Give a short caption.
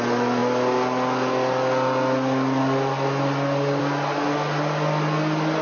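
A Nissan 350Z's V6 making a chassis-dyno pull.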